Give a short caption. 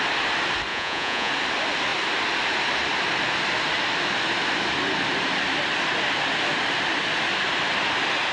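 Steady rushing of water churning against a lake freighter's steel hull as it sits in a lock.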